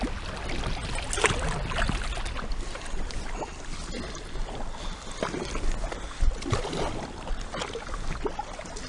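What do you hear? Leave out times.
Kayak paddle strokes splashing in the water at an irregular pace, over a steady low rumble of headwind on the microphone.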